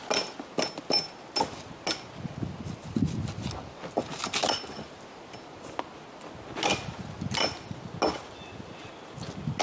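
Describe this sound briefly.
Wood being chopped by hand: about fifteen sharp blows in irregular runs with short pauses between them.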